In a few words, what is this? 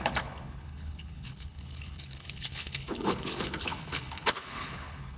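clatter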